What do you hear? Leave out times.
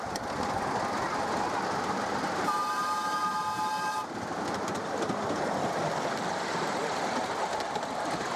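Miniature railway train running on a raised track, heard from a passenger car, with steady running noise from the wheels and track.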